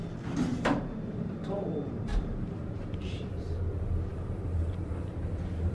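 Schindler traction elevator cab travelling, heard from inside the closed car: a steady low hum of the ride that grows stronger in the second half, with a few short clicks and a dull thump early on.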